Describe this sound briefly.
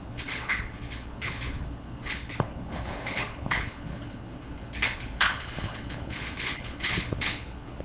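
Irregular rustling, scraping and knocking from someone working in the ceiling space above a wooden ceiling, pulling fire-alarm detector wire, over a steady low hum.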